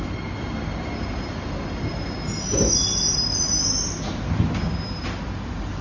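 Kawasaki–CSR Qingdao Sifang C151B MRT train braking to a stop at a station, heard from inside the car over the running rumble: a steady high electric whine cuts out about two seconds in, then a high brake squeal with a light thud follows as the train halts.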